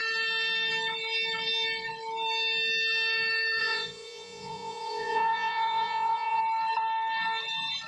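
CNC router spindle whining at a steady pitch while its bit carves a relief pattern into a wooden board. The higher cutting whine drops away for about a second midway, then comes back.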